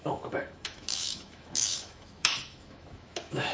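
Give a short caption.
Ratchet wrench clicking in short, irregular bursts, loosening the connecting-rod cap bolts of a Nissan KA24DE engine block.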